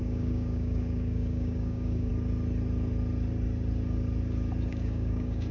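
A steady low machine hum with a constant droning tone, like a motor or engine running, with a few light clicks near the end.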